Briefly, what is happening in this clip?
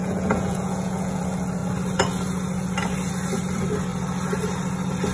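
Pumpkin cubes going into a pressure cooker and being stirred with a ladle: a few scattered clinks and knocks of the ladle and pieces against the metal pot.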